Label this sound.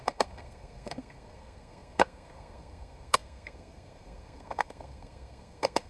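hammer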